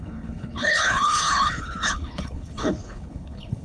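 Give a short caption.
Horse whinnying.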